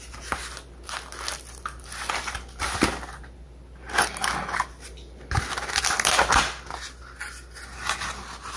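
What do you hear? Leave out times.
Plastic bag and bubble wrap crinkling and being torn open, with cardboard box flaps handled, in irregular bursts of rustling.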